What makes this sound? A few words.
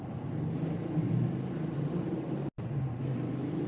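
engine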